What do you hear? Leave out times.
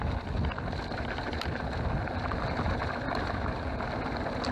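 Mountain bike rolling over a gravel track: tyre crunch and knocks and rattles of the bike over bumps, with wind on the microphone.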